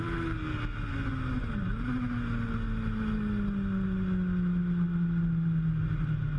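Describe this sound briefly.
Suzuki GSX-R750 K1's inline-four engine heard onboard at high revs on a track lap, its pitch rising and falling with the throttle through the corners, over wind rush on the camera.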